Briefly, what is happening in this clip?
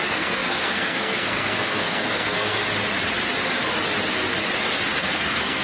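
Shallow rocky river rapids rushing steadily.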